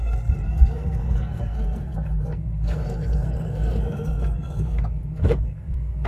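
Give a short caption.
Water poured from a plastic gallon jug through a funnel into a glass one-gallon jug, its pitch slowly rising as the jug fills.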